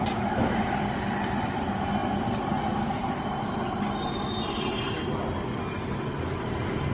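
A large stockpot of chicken-head broth at a rolling boil over its burner, making a steady rushing noise.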